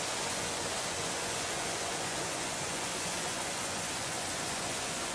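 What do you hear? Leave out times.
Plastic colour sorting machine running: a loud, steady hiss-like rushing noise with no separate knocks or tones.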